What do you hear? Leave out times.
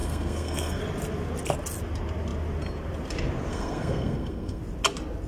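Scattered metallic clicks and clinks of steel coil springs and hand tools being worked on a drum-brake backing plate while the rear brake shoe hardware is refitted.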